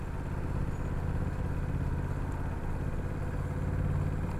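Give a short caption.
Honda Rebel 1100's parallel-twin engine running steadily at low speed in slow traffic, with a steady low engine note over road and wind noise.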